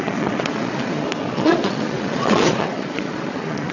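Steady running noise inside a moving double-deck train carriage, with a few knocks and clunks from a reversible seat back being swung over to face the other way. The two loudest clunks come a little under halfway and a little past halfway through.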